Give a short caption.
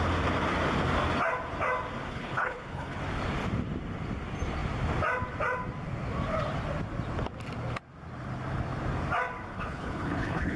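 Airbus A321 jet airliner flying overhead.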